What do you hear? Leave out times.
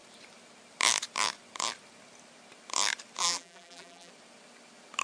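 Plastic comb teeth strummed with a finger.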